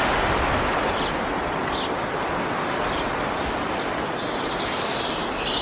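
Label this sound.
bird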